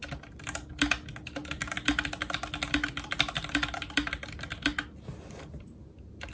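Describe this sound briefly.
Fast, continuous typing on a 60% aluminum-case custom mechanical keyboard with lubed vintage Cherry MX Black linear switches and GMK ABS keycaps.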